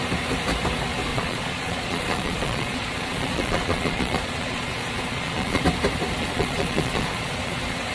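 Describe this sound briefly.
A steady hiss, with a few scattered knocks.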